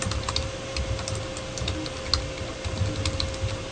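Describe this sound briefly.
Typing on a slim low-profile computer keyboard: quick, irregular key clicks and taps in short runs with brief pauses, over a faint steady background tone.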